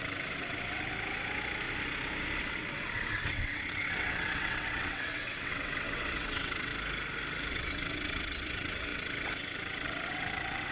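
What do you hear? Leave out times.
Go-kart motor running at speed, its pitch rising again and again as the kart accelerates out of each corner and dropping briefly into the turns.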